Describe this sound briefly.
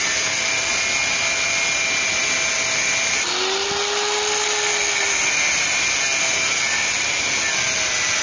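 Angle grinder with a cut-off disc cutting into a rusty truck spring steel bar, a steady high whine with the hiss of the disc in the steel.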